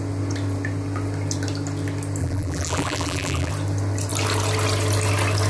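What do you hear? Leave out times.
Battery-powered toy sink's faucet trickling a thin stream of water into its plastic basin, with light splashing as a ball is rinsed under it, over a steady low hum. The flow is weak because the battery seems to be running low.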